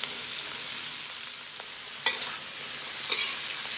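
A stir-fry of shrimp, chillies and white shimeji mushrooms sizzling steadily in a hot oiled pan as it is stirred. A utensil knocks sharply against the pan about two seconds in, again a second later, and near the end.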